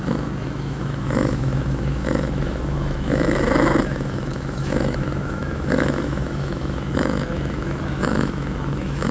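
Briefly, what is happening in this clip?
Ragdoll queen in heat purring steadily close to the microphone.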